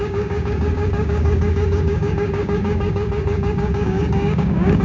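Harley-Davidson V-twin motorcycles running as they ride slowly past one after another, with a steady pulsing rumble and a short rev near the end.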